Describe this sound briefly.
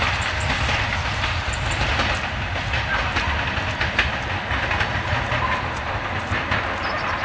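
TFC diesel multiple unit running away over station switches, its engine rumbling and its wheels clicking over the rail joints, fading steadily as it recedes.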